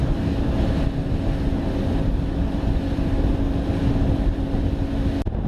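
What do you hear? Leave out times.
Outboard motors of a Shark Cat catamaran running steadily at cruising speed, with water rushing past the hull and wind buffeting the microphone.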